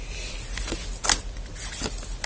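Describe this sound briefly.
Japanese Pokémon trading cards being slid one by one off a handheld stack: soft, scattered card clicks and rustles.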